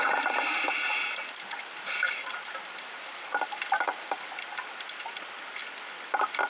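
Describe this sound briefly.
Underwater bubbling of a scuba diver's exhaled breath from a regulator.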